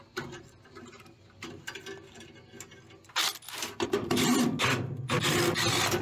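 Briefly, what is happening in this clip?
Metal parts and hand tools being worked inside a gas furnace cabinet: scattered clicks and knocks.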